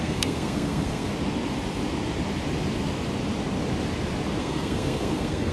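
Water rushing steadily through a dam spillway, a loud, even wash of falling and churning water, with a single sharp click about half a second in.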